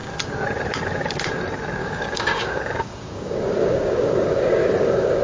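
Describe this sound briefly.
Propane burner under a brew kettle being relit: a handful of sharp clicks from a long lighter.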